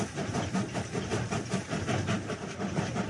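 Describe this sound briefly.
Track-laying machine running as it sets concrete sleepers, its engine and mechanism making a loud, steady machine noise with a fast, even pulsing clatter.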